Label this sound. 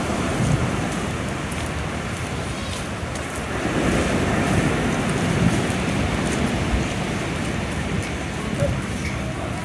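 wind noise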